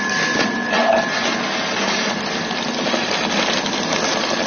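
Yogurt-marinated mutton frying in oil in an aluminium pressure cooker pot on high flame, with a steady sizzling.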